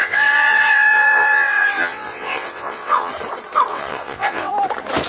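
A rooster crows once, one long held call of about two seconds, followed by a few short clucks from chickens.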